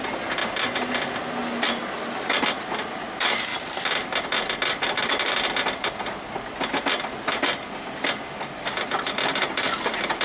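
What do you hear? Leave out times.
Hamster gnawing at the wire bars of its cage: a fast, irregular clicking and rattling of teeth on metal, with sharper clacks now and then, going on almost without a break.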